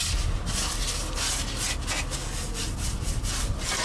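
Paintbrush strokes scrubbing thick wax-oil underseal onto a car's metal underbody: a rough rasp, repeated irregularly a little under once every half second.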